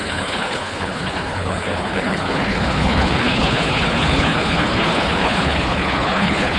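Class 08 diesel shunter running as it moves along the tracks: a low engine rumble that grows louder about two and a half seconds in, over steady background noise.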